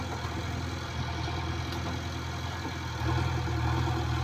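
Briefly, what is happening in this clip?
Diesel engines of a JCB 3DX backhoe loader and a tractor running steadily as the backhoe digs and loads soil, with a few short knocks now and then.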